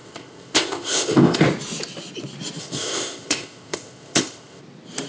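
A rubber band stretched around a cardboard game box snapping and twanging against the box, about seven sharp snaps spread over several seconds, the loudest about a second in.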